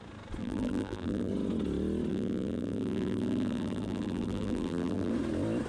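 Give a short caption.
KTM 300XC two-stroke dirt bike engine revving up and down under the rider's throttle while riding rough trail.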